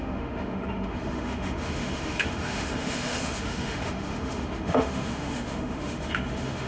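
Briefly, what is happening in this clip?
Fingers mixing rice and curry on a steel plate and eating.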